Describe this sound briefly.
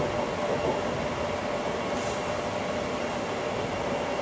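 Passenger-saloon noise of a Class 345 (Bombardier Aventra) electric multiple unit running: a steady rumble and hiss with a faint, even whine through the first two-thirds.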